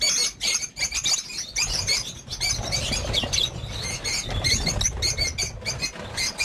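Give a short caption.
A flock of peach-faced lovebirds chattering nonstop in dense, high-pitched chirps, with the flutter of wings as birds take off.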